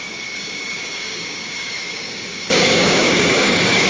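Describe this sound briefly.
F-16 fighter jet engines running at idle as the jets taxi: a steady high-pitched whine over a rush of exhaust.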